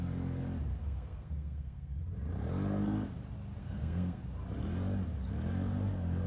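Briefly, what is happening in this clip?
Can-Am Renegade 1000 XMR ATV's V-twin engine running under load as the quad churns through deep lake water, its pitch rising and falling repeatedly with the throttle.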